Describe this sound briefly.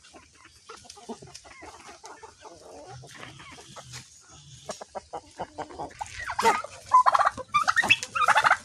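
Kabir and Rhode Island Red chickens clucking softly as they feed, a few short calls at a time.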